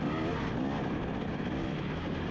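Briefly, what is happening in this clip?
Off-road motorcycle engine ridden hard, its pitch rising and falling continually with the throttle and gear changes.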